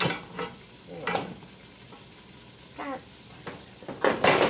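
A plastic cutting board and onions are shifted on a hot electric stovetop, making short scraping and knocking noises. Near the end a louder, longer rasping scrape comes as the board is lifted off the burner, where the towel under it has burned and stuck.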